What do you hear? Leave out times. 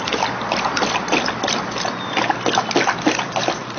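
Tibetan Mastiff lapping water from a metal bowl: a continuous run of quick wet laps and splashes.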